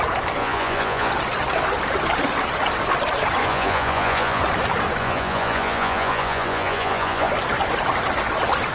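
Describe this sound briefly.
Steady bubbling and trickling of aquarium water, from a stream of air bubbles rising through the tank.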